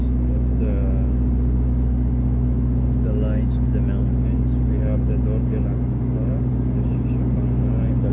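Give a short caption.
Steady, loud drone of a turboprop airliner's engines and propellers heard inside the cabin.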